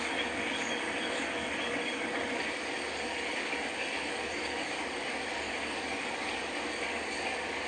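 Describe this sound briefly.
Big centre lathe running.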